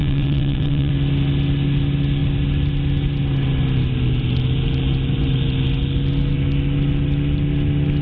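Weight-shift control trike's engine running steadily in cruise flight, a constant drone with rushing wind noise; its pitch sags slightly about three and a half seconds in, then settles back.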